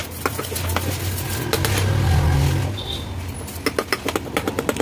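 Steel spoon clinking and scraping against a small steel bowl as moong dal batter is beaten in one direction, the clicks coming quick and close together near the end. A steady low rumble runs underneath.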